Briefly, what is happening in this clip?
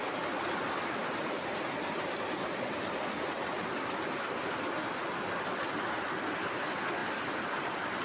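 Torrential rain in a storm, a loud, steady rush that is heavy enough to drown out speech, falling on corrugated metal roofing.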